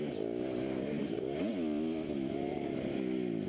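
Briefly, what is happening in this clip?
2007 Honda CRF250 four-stroke single-cylinder engine being ridden hard.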